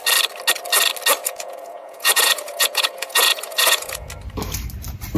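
Domestic sewing machine stitching Velcro onto stretch scuba fabric in short, slow runs: light clicking in small clusters, with a pause about two seconds in.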